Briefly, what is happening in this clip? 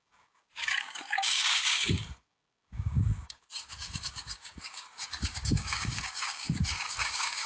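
Mora Companion HD's ground square spine scraping down a ferrocerium rod to throw sparks onto tinder.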